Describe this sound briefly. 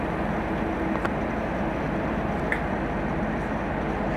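Class 37 diesel locomotive's English Electric 12CSVT V12 engine idling with the train standing: a steady low hum that holds one pitch, with a few faint clicks.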